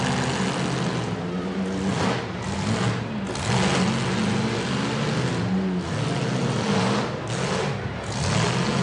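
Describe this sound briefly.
Demolition derby trucks' engines revving, the pitch rising and falling again and again over a loud mix of engine noise.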